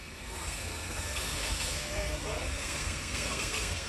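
Small steam locomotive standing still, letting off a steady hiss of steam, with faint voices in the background.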